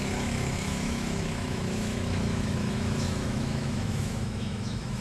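A steady low drone of a motor running, unchanging throughout. A few faint ticks in the second half come from a cat eating off a plastic plate.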